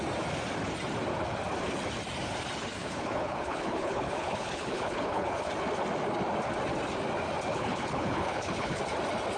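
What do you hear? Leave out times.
Passenger train coaches passing close by at speed, with steady loud rushing and wheels clattering over the rail joints.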